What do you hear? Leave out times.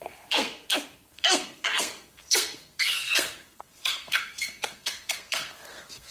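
Short, squeaky kisses and playful mouth sounds from a woman cuddling a baby, about a dozen in quick succession, many of them dropping quickly in pitch.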